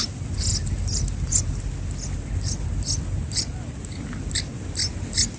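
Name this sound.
bird chicks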